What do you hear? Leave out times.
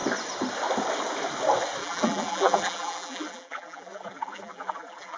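Water splashing and lapping around a canoe as it is paddled, with irregular splashes.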